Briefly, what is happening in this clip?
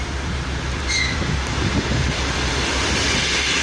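Aeroexpress electric train passing close by at speed.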